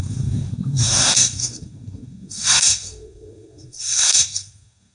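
A knife blade slices down through a packed block of kinetic sand three times, about a second and a half apart. Each cut is a gritty hiss that builds to a sharp click.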